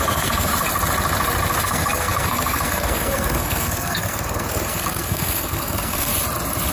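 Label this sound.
tractor engine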